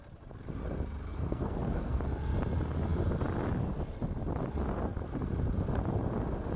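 Motorcycle riding along, its engine rumbling under heavy wind rush on the microphone. The noise dips briefly at the start and grows louder about half a second in.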